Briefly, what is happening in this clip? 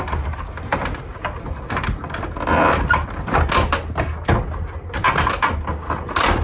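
Plastic cover panel of a ductless mini-split head unit being pried and worked loose: irregular clicks, creaks and knocks of plastic clips and panel edges.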